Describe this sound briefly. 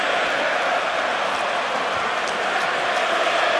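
Football stadium crowd: a steady din of many voices, holding an even level throughout.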